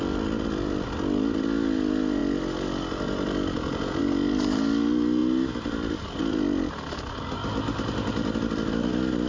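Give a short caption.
Dirt bike engine running on a rocky trail.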